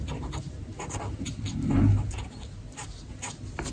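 Pen writing on paper: faint, short scratching strokes in quick succession.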